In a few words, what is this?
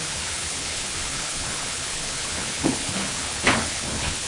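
footsteps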